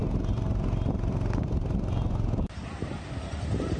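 Motorcycle engines running steadily in a low rumble, with voices mixed in. After nearly three seconds the sound cuts suddenly to a quieter mix of motorbikes moving slowly and people's voices.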